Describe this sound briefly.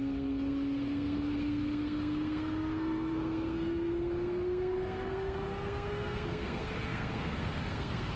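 Motorcycle engine at track speed, heard from the bike itself with heavy wind rush on the microphone.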